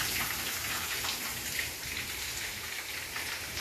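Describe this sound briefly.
Outdoor ambience: a steady rushing hiss with scattered crackles and clicks.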